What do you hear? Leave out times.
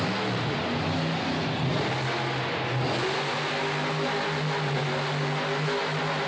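Monster truck engine revving hard, its pitch swinging up and down.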